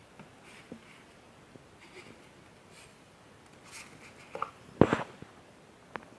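Handling noise from a hand moving 4 cm crystal balls in their foam-lined box: a few faint ticks and rubs, then a cluster of sharp knocks about four and a half seconds in, one much louder than the rest, and a last click a second later.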